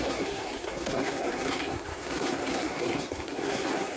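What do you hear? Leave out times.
Dog sled moving over snow.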